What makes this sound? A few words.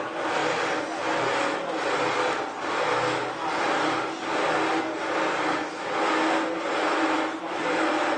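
machine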